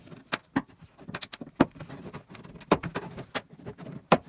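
Plastic door-panel retaining clips on a 1985 Toyota pickup door cracking and popping as a prying panel-popper levers the trim panel off the door. It comes as an irregular series of sharp clicks and cracks that sound like breaking plastic.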